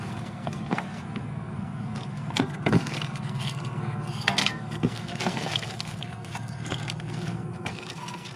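Unboxing by hand: a cardboard box is handled and a plastic bag of small metal lock hardware rattles and clinks, with scattered clicks and rustles. A steady low hum runs underneath.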